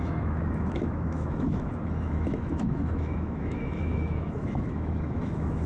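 A fishing kayak sitting on the open sea: a steady low rumble of wind and water around the hull, with a few light knocks about one and a half and two and a half seconds in.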